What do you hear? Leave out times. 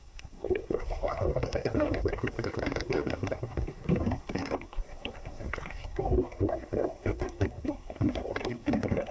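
Muffled underwater sound of a flowing river, heard through a submerged camera: a steady wash of rushing, gurgling water with many small clicks and wavering tones.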